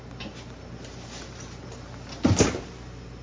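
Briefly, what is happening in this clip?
Steady low hum of kitchen machinery with three sharp knocks from handling in the kitchen.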